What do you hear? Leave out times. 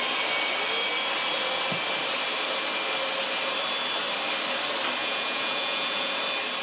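Benchtop table saw running at full speed with a steady high whine.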